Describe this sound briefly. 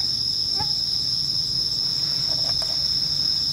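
A steady, high chorus of insects chirring without a break.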